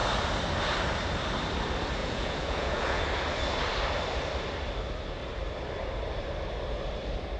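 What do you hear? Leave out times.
Boeing 767's twin turbofan engines at takeoff power on the takeoff run.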